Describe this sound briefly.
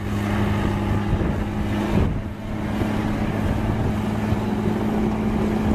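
Caterpillar D6R crawler bulldozer's diesel engine running steadily under load as it pushes through deep snow, a low drone with noise over it.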